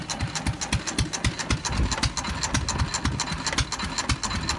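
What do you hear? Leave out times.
Fairbanks-Morse Z 1½ hp single-cylinder hit-and-miss stationary engine running, an even, rapid train of sharp knocks and clatter from its firing and valve gear.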